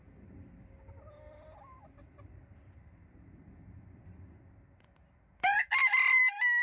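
Black Cochin rooster crowing once, close by, about five seconds in: a loud crow that breaks into a few short notes and then ends on one long held note that stops abruptly.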